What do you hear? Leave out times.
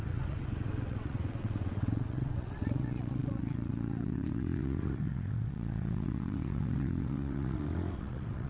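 Small sightseeing boat's engine running steadily.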